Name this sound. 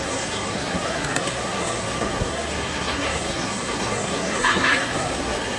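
woodpecker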